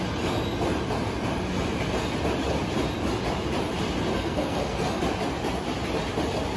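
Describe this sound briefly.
PATH PA5 subway train pulling out of the station and running past.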